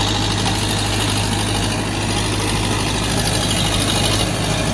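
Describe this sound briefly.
An engine idling steadily, an even low drone that holds the same pitch throughout, with a few short clicks scattered through it.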